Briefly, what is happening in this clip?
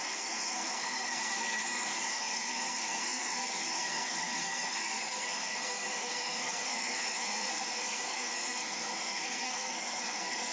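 Large sawmill band saw running while wooden planks are ripped lengthwise through it: a constant, even machine noise with a high hiss that does not let up.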